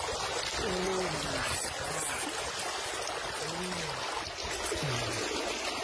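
Water streaming and splashing steadily as a metal chain is hauled back and forth through a water-filled hole in the rock, with a few light clinks of the chain.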